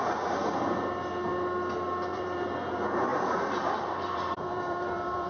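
Schwabe SR 230 straight-ram hydraulic beam press running through its cutting cycle with the urethane belt feed indexing the vinyl. It gives a steady whine of several held tones under a rushing machine noise that swells and fades in waves, with a sharp click just after the start.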